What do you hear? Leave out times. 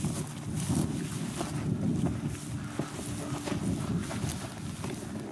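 Footsteps on dry grass and rocky ground, with brush rustling, as someone walks across scrubby terrain.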